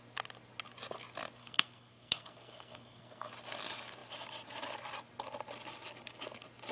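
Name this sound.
seashell handling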